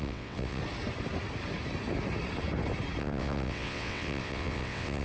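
Freight train's tank cars and covered hoppers rolling past on the rails: a steady rumble of wheels on track, with a few louder clanks about three seconds in.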